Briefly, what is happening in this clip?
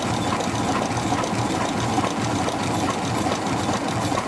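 Electric automatic cigarette tube filling machine running steadily, a fast even mechanical clatter from its turning drum and filling mechanism.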